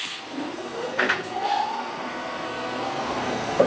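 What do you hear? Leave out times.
Haas VF-3 vertical machining center running.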